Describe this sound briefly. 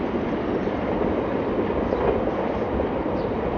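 Double-stack container freight train rolling by on the main line: a steady, even rumble of wheels and cars on the rails.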